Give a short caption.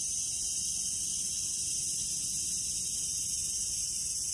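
Steady high-pitched chorus of insects, with a faint low rumble underneath.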